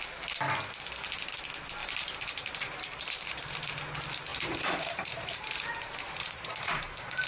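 Cumin seeds frying in hot oil in a kadhai: a rapid, steady crackle and sizzle, with three louder clicks, about a second in, near the middle and near the end.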